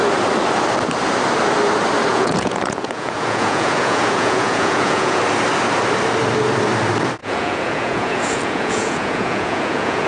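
Hurricane storm surf and wind: rough waves breaking and washing over the shore in a loud, steady rush of noise. A faint steady tone comes and goes underneath.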